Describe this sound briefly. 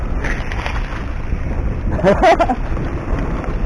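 Wind buffeting the camera microphone over the low rumble of a mountain bike rolling down a dirt trail.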